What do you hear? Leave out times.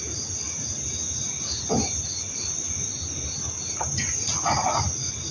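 Night crickets chirping: a steady high trill with a pulsing chirp beneath it, several insects overlapping.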